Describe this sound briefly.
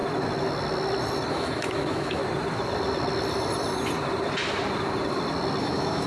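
Crickets chirping.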